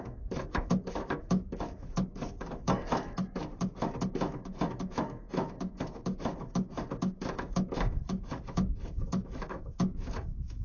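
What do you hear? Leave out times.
Quick clicking and knocking of a hand tool working a stuck fastener on a tractor's sheet-metal side panel.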